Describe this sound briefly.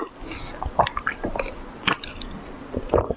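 Close-miked mouth sounds of a person eating candy: chewing and biting with wet clicks and smacks, and sipping a jelly drink through a straw.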